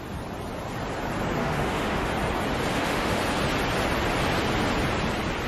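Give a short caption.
Surf of a calm sea: waves washing in and drawing back.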